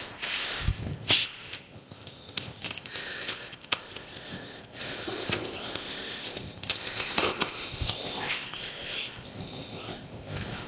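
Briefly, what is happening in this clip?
Clear packing tape pulled off a handheld tape-gun dispenser and pressed onto a cardboard box, in stretches of crackly unrolling noise broken by sharp clicks and knocks as the dispenser and box are handled.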